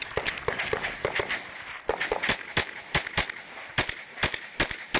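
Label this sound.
pistol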